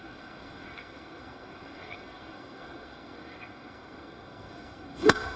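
A golf club striking a ball off the tee: one sharp crack near the end. Under it, a faint chirp repeats about once a second over a quiet evening background.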